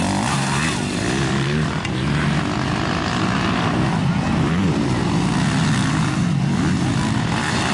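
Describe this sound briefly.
MX2 motocross bike engines revving hard and dropping back as riders accelerate through the track, with several bikes heard at once and their pitches rising and falling over each other.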